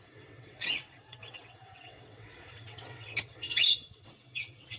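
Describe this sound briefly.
Lutino peach-faced lovebirds chattering.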